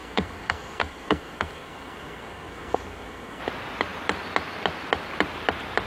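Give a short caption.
Hatchet blade chopping into a wooden spoon blank braced on a log, short controlled cuts roughing out the handle.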